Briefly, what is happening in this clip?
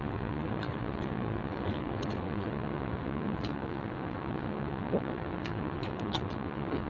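Eating by hand: soft chewing, with small clicks and squishes of fingers mixing rice on a banana leaf, over a steady background hiss.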